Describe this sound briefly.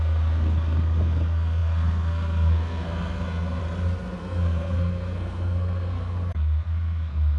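Diesel engine of a D31 crawler bulldozer running steadily while it pushes dirt.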